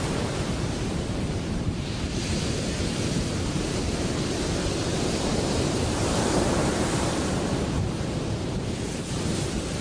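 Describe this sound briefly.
Ocean surf breaking.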